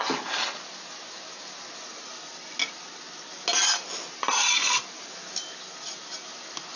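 Kitchen knife scraping and knocking on a plastic cutting board and a china plate as shredded cabbage is gathered and pushed onto the plate, in several short scraping bursts with a single click and a few light ticks between them.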